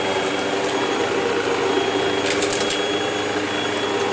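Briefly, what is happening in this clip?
Hoover upright vacuum cleaner running steadily, its motor drone carrying a couple of steady tones. Scattered sharp clicks and rattles come as bits of test debris, beads and grit, are sucked up through the floor nozzle.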